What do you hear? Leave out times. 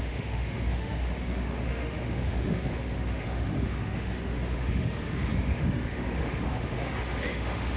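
Busy city street.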